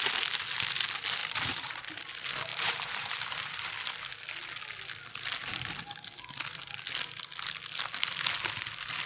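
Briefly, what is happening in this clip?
Plastic bags being crumpled and scrunched without pause: a dense, continuous crinkling full of small sharp crackles.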